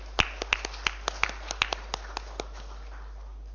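A quick, irregular run of about fifteen sharp clicks that dies out a little under two and a half seconds in, over a steady low hum.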